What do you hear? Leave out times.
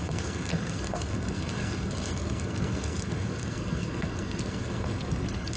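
Sliced ginger sizzling in hot oil in a nonstick frying pan, with a steady hiss and many scattered crackles and pops, stirred now and then with a wooden spatula.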